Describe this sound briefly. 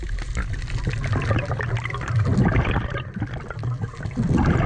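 Scuba diver breathing through a regulator underwater, heard from a camera in its housing.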